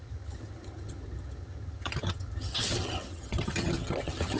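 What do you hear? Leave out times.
Baby chinchillas scampering on a fabric-covered floor: light, irregular pattering and scrabbling of small feet, mixed with soft rustles as they move around a hand and leg.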